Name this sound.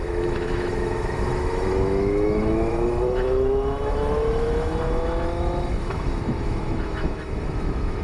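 motorcycle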